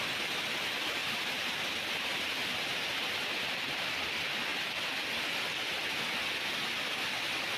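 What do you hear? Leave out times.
Heavy rain pouring onto standing flood water.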